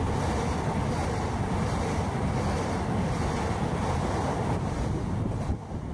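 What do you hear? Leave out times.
Southeastern Class 395 Javelin electric train passing close at speed: a steady loud rush of wheels on rail and displaced air, with wind buffeting the microphone.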